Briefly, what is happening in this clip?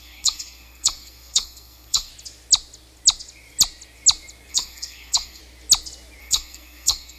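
A small squirrel's alarm call.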